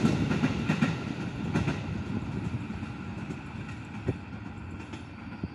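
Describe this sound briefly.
Electric KRL commuter train sounding two short horn blasts, the driver's greeting to the trackside watcher.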